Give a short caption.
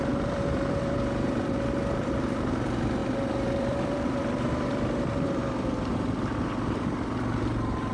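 Four-wheeler (ATV) engine running at a steady pace while riding over rough grass, its pitch drifting only slightly, with rumble and jostling from the ride.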